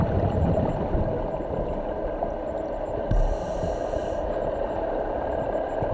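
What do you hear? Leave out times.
Underwater sound of a scuba diver breathing through a regulator: a steady rush of water noise.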